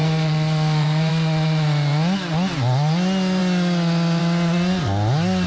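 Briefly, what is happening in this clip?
Gas chainsaw running at high revs, bucking a felled oak trunk into rounds. Its pitch holds steady and dips and recovers several times.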